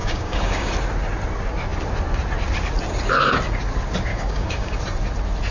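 Soft Coated Wheaten Terrier puppies playing over a toy, with one short puppy yip a little past halfway through.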